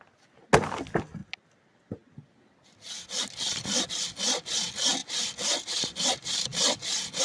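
A loud knock and short crackle about half a second in. From about two and a half seconds in, a home-made wooden-frame bow saw cuts through a dead branch in quick, even back-and-forth strokes.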